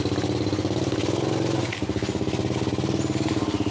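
A small engine running steadily with a fast, even pulse, its sound dipping briefly about two seconds in.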